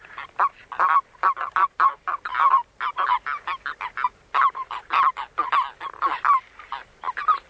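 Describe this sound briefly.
Common toads (Bufo bufo) giving release calls, the short protesting chirps a male makes when clasped by another male.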